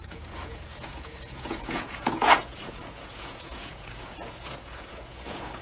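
Plastic deco mesh rustling and crinkling as it is handled, pulled up and tucked into a wreath, with a louder crinkle about two and a half seconds in.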